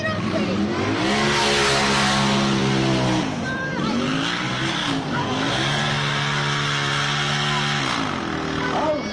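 Rock bouncer's engine revved up hard and held at high revs, falling away about three seconds in, then revved up and held again before dropping off near the end, as the buggy claws up a steep dirt hill.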